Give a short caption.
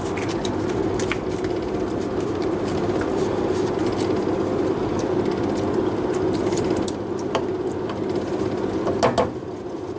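A kitchen appliance running with a steady hum.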